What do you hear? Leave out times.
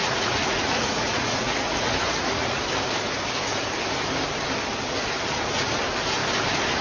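Torrential downpour: heavy rain falling steadily as an even hiss, with no single drops, thunder or other events standing out.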